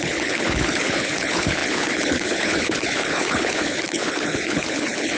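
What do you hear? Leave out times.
Steady wash of a brook running over rocks through channels in its ice cover, with sleet falling.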